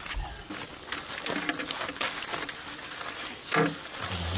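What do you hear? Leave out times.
Nylon gill net being pulled by hand and piled into a plastic crate, its mesh and rope rustling over a plastic tarp in light, scattered patters.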